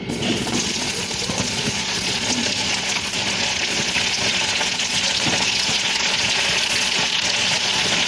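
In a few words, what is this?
deep frying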